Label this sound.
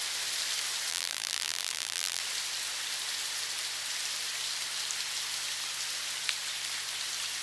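hiss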